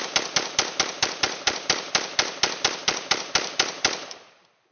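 DPMS Panther Arms Anvil AK-47 rifle in 7.62×39 being fired rapidly, an even string of shots at about five a second that stops about four seconds in.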